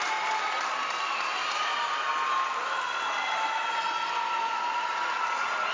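A crowd of spectators cheering and applauding, many voices shouting at once over a steady wash of clapping, in a large indoor pool hall.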